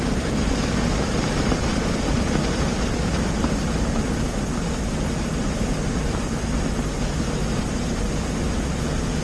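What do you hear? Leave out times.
Rain falling steadily on a stationary car, heard from inside the cabin, over a low steady engine idle hum.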